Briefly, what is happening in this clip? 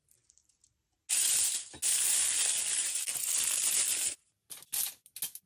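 Aluminium foil being handled: crinkling and rustling in short bursts.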